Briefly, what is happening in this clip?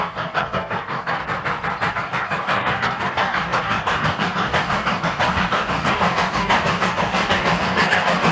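Bagnall 0-6-0 saddle tank steam locomotive working towards the listener.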